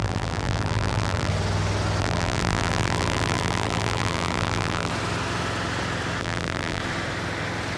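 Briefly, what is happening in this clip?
Aircraft tug's engine running steadily as it moves a jet airliner by a tow bar on the nose gear. The low drone slowly fades as the tug and aircraft pull away.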